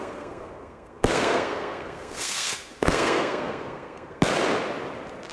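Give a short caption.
Weco Firefly consumer firework battery firing shot after shot.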